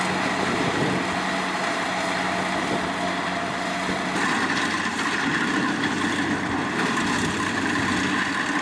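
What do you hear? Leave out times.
Kubota DC70 Plus crawler rice combine harvester running while harvesting, its diesel engine and threshing gear making a loud, steady hum.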